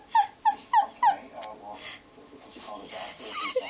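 Young cat giving a quick run of short, high meows, about three a second, each falling in pitch; the calls stop about one and a half seconds in.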